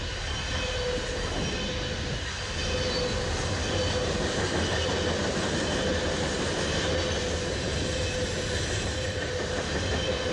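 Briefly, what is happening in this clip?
Covered hopper grain cars of a freight train rolling past close by: a steady, heavy rumble of steel wheels on rail, with a thin, steady wheel squeal ringing over it.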